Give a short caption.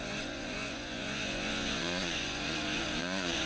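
Yamaha YZ250F dirt bike's four-stroke single-cylinder engine being ridden on a trail, revving up and down as the rider works the throttle and gears.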